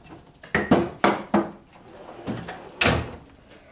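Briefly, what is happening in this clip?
Hand hammers knocking and clanking as they are set back into a steel tool-chest drawer.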